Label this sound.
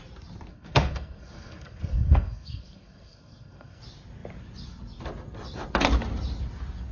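knocks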